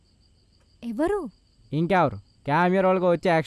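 Crickets chirping steadily in a thin, high, continuous trill, under a man's voice in short, drawn-out phrases whose pitch bends up and down.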